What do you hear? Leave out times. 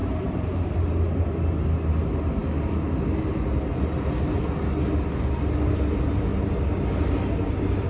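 Hong Kong MTR M-train (Metro-Cammell EMU) running in a tunnel, heard from inside the car: a steady deep running rumble with high whines from the traction equipment.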